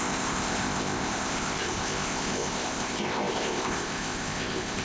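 Sawmill machinery running steadily between cuts: an even mechanical running noise with a constant high hiss, no cutting heard.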